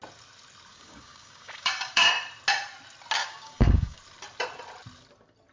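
Tap water running into a stainless-steel kitchen sink while dishes and cutlery clink and clatter as they are washed by hand. A dull, heavy thump about three and a half seconds in is the loudest sound, and the running water stops near the end.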